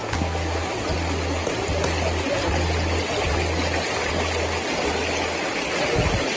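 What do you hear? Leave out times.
Shallow stream of hot-spring water running over a rock bed, a steady rush and trickle of water.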